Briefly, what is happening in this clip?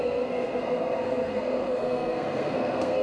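Radio-controlled model road-train truck running along the track.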